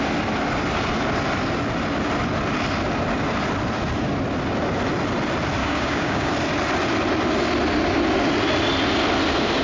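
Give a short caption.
Boeing 777-200F freighter's jet engines running at taxi power, a steady loud noise with a faint high whine.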